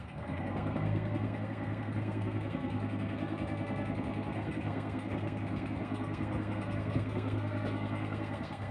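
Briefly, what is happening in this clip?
A boat's engine running.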